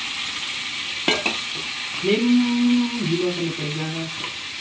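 Raw marinated chicken pieces, just added to hot oil in a kadai, sizzling and frying as a metal spatula stirs them, with one knock of the spatula against the pan about a second in. Midway a low hum-like tone steps down in pitch for about two seconds.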